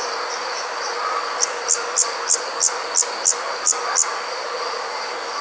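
Crickets trilling steadily at night. A closer insect gives about eight sharp, high chirps, roughly three a second, for a couple of seconds midway.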